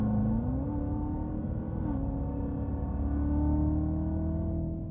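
A 2019 Corvette Z06's supercharged 6.2-litre V8 accelerating hard, heard from inside the cabin. The engine note climbs, steps down at an upshift about two seconds in, pulls up again, and falls away near the end as the throttle is lifted.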